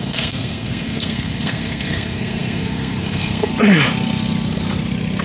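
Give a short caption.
Small boat engine running steadily at low revs.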